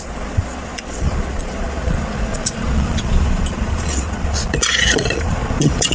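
Spoon and fork clinking against a plate, with a quick run of clinks about four and a half seconds in and a few more near the end. Scattered light clicks of eating come before them.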